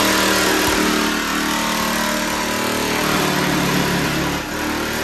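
The Mazdaspeed MX-5's turbocharged four-cylinder engine running steadily at a constant speed.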